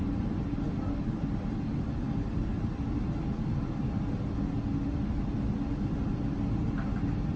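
Cabin noise inside a Boeing 777-300 taxiing, with its engines at low thrust: a steady low rumble with a faint hum.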